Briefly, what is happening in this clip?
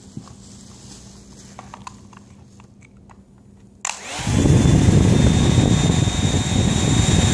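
Handheld hair dryer switched on with a click, its motor whine rising to a steady pitch over a loud rush of air.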